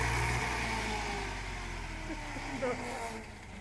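HMT 3522 tractor's diesel engine running under load with a steady low rumble. It drops a step about half a second in and then eases off gradually as the tractor is throttled down.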